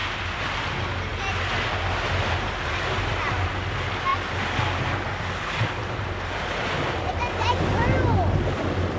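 Wind on the microphone and water rushing along the hull of a boat moving slowly on calm sea, over the steady low hum of the boat's engine. Faint voices can be heard near the end.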